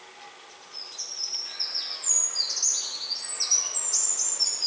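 A small songbird singing: a high-pitched run of short, quick notes, each dropping in pitch, starting about a second in.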